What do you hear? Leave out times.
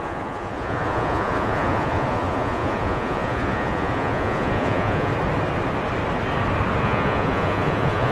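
Jet airliner noise from a Boeing 777-300ER's GE90-115B engines going past.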